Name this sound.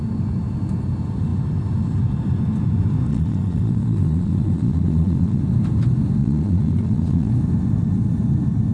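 jet airliner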